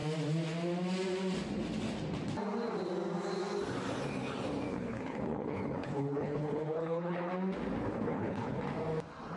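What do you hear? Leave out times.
Rally cars at full stage speed: engines revving hard and climbing through gear changes, pitch dropping at each shift.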